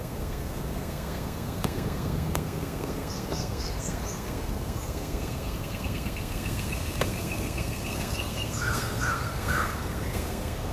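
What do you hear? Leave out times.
Outdoor ambience.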